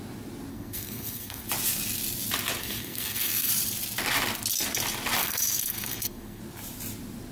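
Crinkly seed packets rustling and shaking as chia seeds and cacao nibs are sprinkled onto a pancake on a plate. The rustling patter has a few sharp clicks, is loudest shortly before the end and stops about five and a half seconds in.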